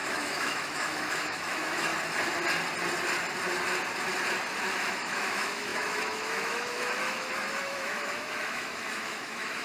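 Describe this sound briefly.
A train of passenger coaches rolls slowly through the station.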